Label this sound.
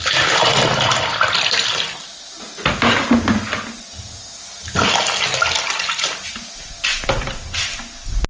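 wood fire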